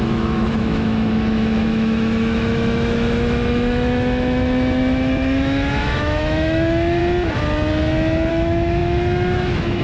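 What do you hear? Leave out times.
2017 BMW S1000RR inline-four engine through an Akrapovic exhaust at high revs, its pitch sweeping up under acceleration and sagging as the bike slows for corners.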